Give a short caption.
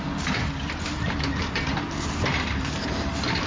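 Mini excavator's diesel engine running steadily while its bucket pushes through brush and leaf litter.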